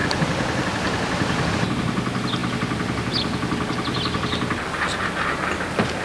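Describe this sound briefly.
Outdoor ambience picked up by a camcorder microphone.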